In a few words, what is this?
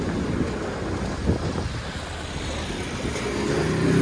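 car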